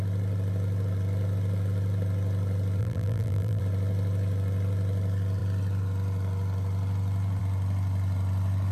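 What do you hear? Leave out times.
C8 Corvette V8 running at fast idle after a cold start through a FabSpeed X-pipe exhaust, the idle note easing down a little in steps as it settles.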